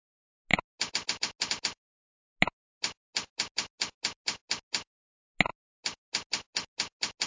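Computer keyboard typing in three quick runs of keystrokes, each run begun by a single mouse click, as a login, a password and its confirmation are typed into form fields.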